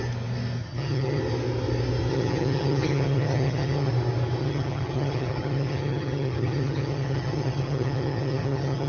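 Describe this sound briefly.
Steady low mechanical hum from a glass-front touchscreen drink vending machine.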